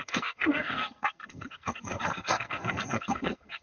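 English bulldog panting hard in a fast, steady run of short, noisy breaths.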